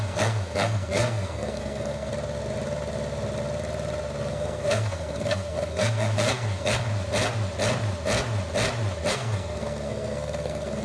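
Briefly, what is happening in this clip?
800cc Ducati Desmosedici MotoGP race bike's V4 engine running on its stand at an uneven, pulsing idle.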